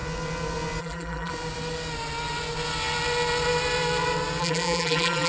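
HK 250 mini quadcopter's four brushless motors and propellers whining steadily in flight, growing louder about halfway through as it climbs close over the camera, the pitch wavering near the end with throttle changes.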